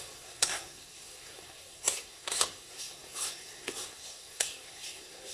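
A cooking utensil knocking and scraping against a pan in about eight sharp, irregular strokes while stirring, over a faint frying sizzle.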